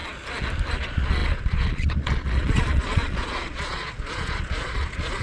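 Wind buffeting the microphone, with water lapping against a small boat's hull.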